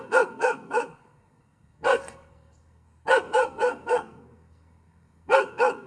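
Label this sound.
dog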